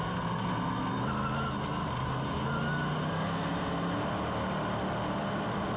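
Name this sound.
race car engine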